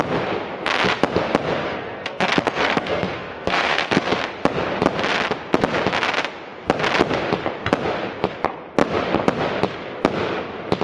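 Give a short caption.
Multi-shot fireworks cakes firing in rapid succession.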